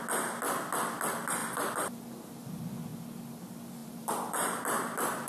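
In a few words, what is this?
table tennis ball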